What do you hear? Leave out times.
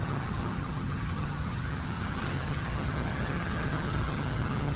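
Steady riding noise from a scooter moving at speed in traffic: its engine, tyres and rushing air blend into one constant noise, with other cars and motorbikes passing.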